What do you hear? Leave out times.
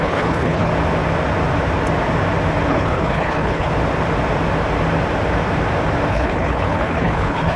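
Steady cockpit noise of a Gulfstream G150 business jet with its two Honeywell TFE731 turbofans running: an even rush with a constant low hum.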